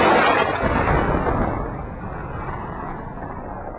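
A sudden loud boom that rumbles on and slowly fades away over about four seconds.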